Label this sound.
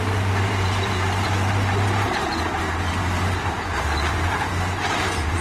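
bulldozer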